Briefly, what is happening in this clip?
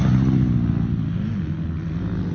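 Motocross dirt bike engine running and revving.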